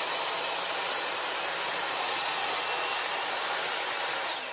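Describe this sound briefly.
Miter saw starting abruptly and running at full speed through a cut in a thick rough-sawn board.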